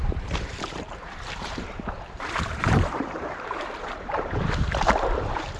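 Shallow stream water sloshing and splashing close by, in irregular swells, with wind rumbling on the microphone.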